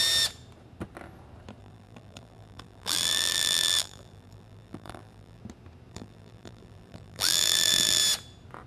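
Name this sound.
cordless drill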